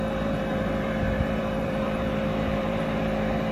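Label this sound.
machine hum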